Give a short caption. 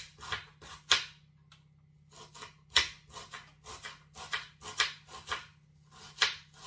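Kitchen knife chopping an onion on a cutting board.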